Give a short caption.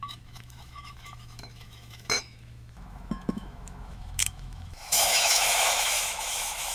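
A stainless steel cup clinks and taps against a wire grill grate as it is set down.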